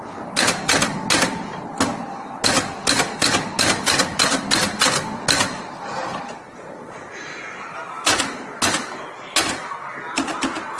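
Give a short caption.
Olympia SM 18 manual typewriter being typed on fast: sharp key strikes in quick runs, broken by short pauses.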